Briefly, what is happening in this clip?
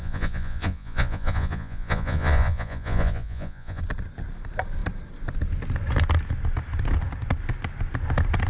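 Mountain bike ridden fast down a dirt singletrack, heard from a helmet-mounted camera: a constant low rumble with many sharp clicks and rattles from the bike and its tyres over rough ground.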